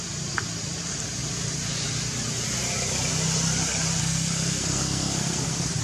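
A steady low engine hum, like a motor vehicle running, over a background hiss. It grows a little louder about three seconds in.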